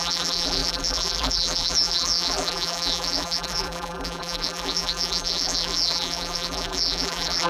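Small birds chirping and twittering, a quick run of many short high calls over a faint outdoor background. A wider rush of noise rises near the end.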